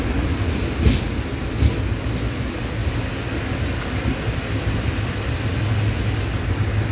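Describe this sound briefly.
Indian Railways passenger train running through a station, heard from on board: a steady rumble of wheels on the rails and carriage noise.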